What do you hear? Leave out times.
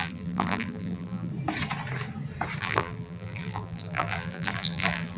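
Hand stirring thin rice-flour batter in a bowl.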